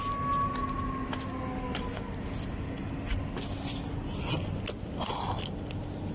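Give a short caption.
Scattered small clicks and scrapes of fishing tackle being handled, over a low steady background hum.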